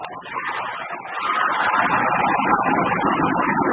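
Arena crowd cheering and beating inflatable thundersticks, swelling sharply about one and a half seconds in and staying loud.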